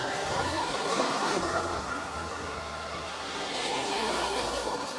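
Small waves washing and breaking onto a sandy beach, swelling twice, with wind rumbling on the microphone.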